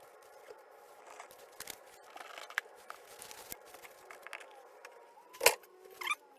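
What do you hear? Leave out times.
Handling sounds of gluing and fitting a wooden beam: small clicks and rustles from a wood glue bottle and the wooden strip, over a faint steady hum.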